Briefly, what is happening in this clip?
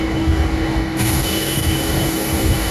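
Double-turret CNC lathe running.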